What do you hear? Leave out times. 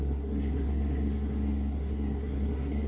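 Boat engine running steadily under way, an even low hum that holds one pitch throughout.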